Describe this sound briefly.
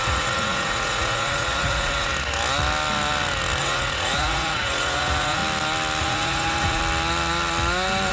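Two-stroke petrol chainsaw running at high revs into a block of ice.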